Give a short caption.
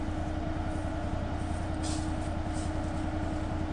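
Can-Am Defender HD10 side-by-side's V-twin engine running steadily under way, a constant drone with a steady whine, with scattered light clicks and rattles.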